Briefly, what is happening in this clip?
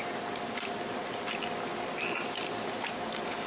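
A person chewing, with irregular soft clicks and smacks of the mouth scattered through. A faint steady hum runs underneath.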